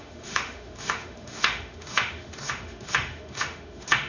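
Kitchen knife chopping garlic on a wooden cutting board, a steady run of sharp knocks about two a second.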